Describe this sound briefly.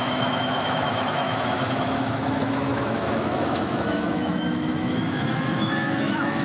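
Mi-8 helicopter's twin turbine engines and main rotor running up close, a loud steady din with several high whining tones.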